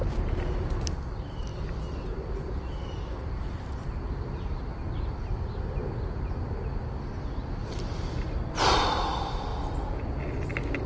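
A person exhaling heavily once, a breathy sigh about eight and a half seconds in, over a steady low rumble.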